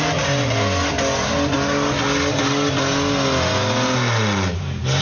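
Several speedway cars running on a dirt oval track, their engines revving up and down at once so that the pitches rise and fall over one another.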